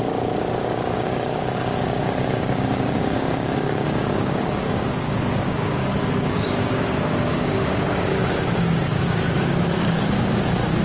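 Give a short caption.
Slow passing road traffic: car and minivan engines running close by, with motorcycles among them, a continuous mix of engine noise.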